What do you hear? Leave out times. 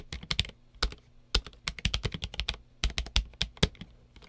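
Typing on a stock Redragon K631 Pro SE mechanical keyboard with linear switches and OEM-profile shine-through ABS keycaps.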